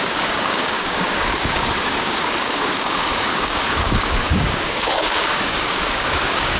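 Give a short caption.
Shallow stream water running steadily.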